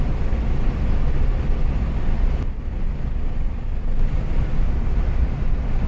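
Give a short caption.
A car driving along an open road, heard from inside the car: steady low road and engine rumble.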